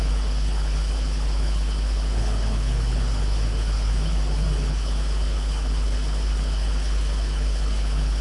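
Steady low electrical hum with a constant hiss, the recording's background noise, and a few faint, brief low tones about two and a half to four and a half seconds in.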